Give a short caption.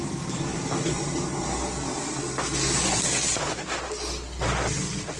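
Rubbing and scraping of a caulking gun's sealant nozzle drawn along the joint between a PVC window frame and its sill, with a few short clicks, over a low steady rumble.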